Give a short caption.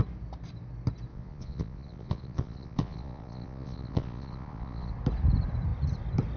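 A basketball bouncing on a concrete court.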